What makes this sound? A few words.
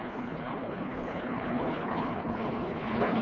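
jet airliner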